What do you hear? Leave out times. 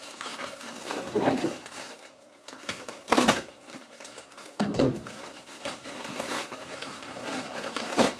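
Plastic mailing bag rustling and crinkling as it is handled and opened, with irregular sharp crackles.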